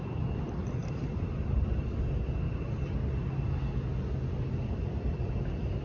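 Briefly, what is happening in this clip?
Steady low rumble of open-air ambience on a ship's upper deck, with a faint steady high-pitched whine running through it.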